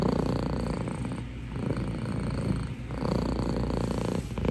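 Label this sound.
cat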